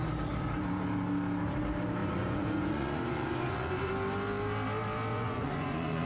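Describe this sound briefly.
Vintage modified race car's engine at racing speed, heard from inside the cockpit.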